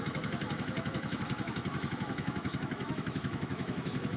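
A small engine running steadily with a fast, even throb.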